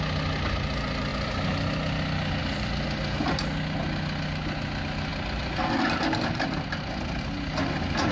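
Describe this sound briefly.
John Deere 410L backhoe loader's diesel engine running steadily while the backhoe boom and dipper are worked hydraulically. There are a few brief louder bursts.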